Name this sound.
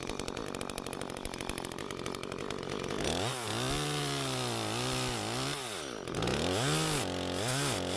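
chainsaw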